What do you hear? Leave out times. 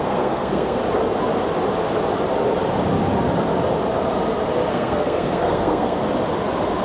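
Heavy downpour of large raindrops: a loud, steady wash of noise that does not let up.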